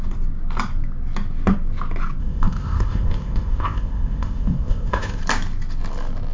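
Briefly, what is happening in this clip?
Hockey card box being opened and handled: packaging tearing and crinkling, with irregular sharp clicks and taps as cards in hard plastic holders are moved about.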